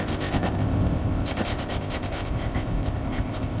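Pencil scratching on sketchbook paper in quick, short, repeated strokes, faint.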